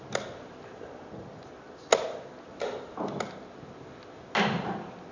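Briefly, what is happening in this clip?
Wooden chess pieces set down on a board and chess clock buttons pressed during fast blitz play: a handful of sharp clicks and knocks.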